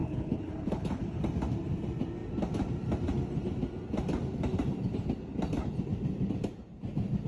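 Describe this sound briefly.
A commuter train passing right beside the track.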